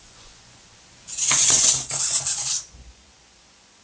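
Hobby servo motors in a small legged robot's joints whirring for about a second and a half as the robot lowers itself into a crouch.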